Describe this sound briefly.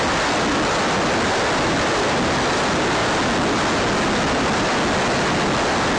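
Steady rush of airflow and twin 90 mm electric ducted fans, picked up by a camera mounted on the flying model jet.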